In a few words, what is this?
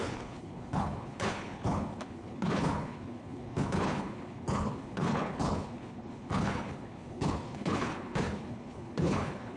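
punches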